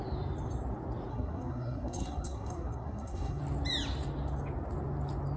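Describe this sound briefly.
Small birds chirping in the background.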